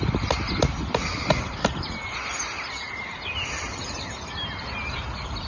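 Five quick taps on a plastic traffic cone packed with sand, about three a second, over low wind rumble on the microphone. Faint bird chirps follow.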